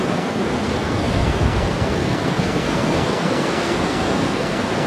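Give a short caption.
Heavy ocean surf breaking over a rocky lava shoreline: a continuous rushing wash of waves.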